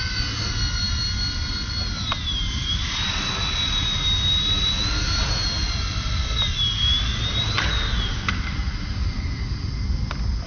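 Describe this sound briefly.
Eachine E129 micro RC helicopter in flight.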